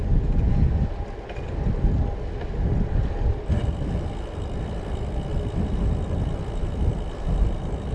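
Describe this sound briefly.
Wind buffeting the microphone of a camera riding on a moving bicycle: a rumble that rises and falls.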